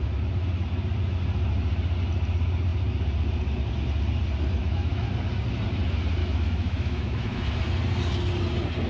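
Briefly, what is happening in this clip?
Hitachi diesel-electric locomotive pulling a container freight train past close by, its engine and wheels making a loud, deep, steady rumble. Through the later part the loaded container wagons are rolling past on the rails.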